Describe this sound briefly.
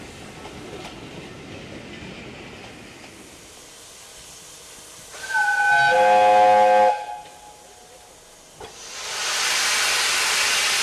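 Passenger coaches rumbling past on the rails.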